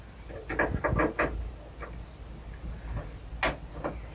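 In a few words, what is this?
hand tools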